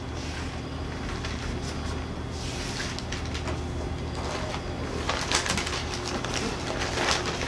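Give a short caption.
Bible pages being leafed through.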